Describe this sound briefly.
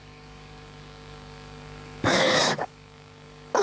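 A person coughing.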